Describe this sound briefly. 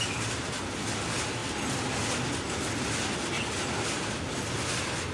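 Freight train wagons rolling across a steel railway bridge, the wheels giving a dense, rapid clatter.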